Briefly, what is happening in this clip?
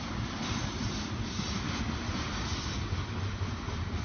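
Double-stack container train's well cars rolling past on the rails.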